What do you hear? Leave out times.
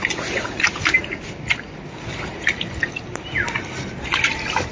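Wet mud and shallow water squelching, sloshing and splashing in irregular bursts, the sound of digging or groping through pond mud.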